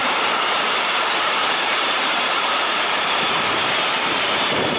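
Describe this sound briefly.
Intermodal freight train of wagons carrying lorry trailers rolling past, a steady loud rush of wheels on rail with thin high wheel squeal running through it.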